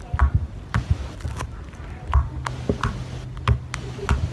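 Homemade slime being handled, squeezed and stretched in the hands, giving irregular sharp clicks and pops.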